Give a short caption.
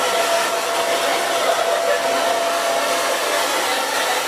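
Handheld hair dryer blowing steadily while drying hair.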